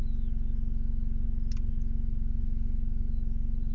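Ford Fiesta ST Mk8's 1.5-litre three-cylinder turbo engine idling steadily through a valved Scorpion cat-back exhaust with the GPF deleted, heard from inside the cabin with the windows down.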